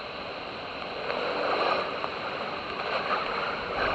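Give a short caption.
Shortwave AM reception from an Icom IC-R20 handheld receiver's speaker: a steady band of jamming noise over a Cuban numbers station's frequency.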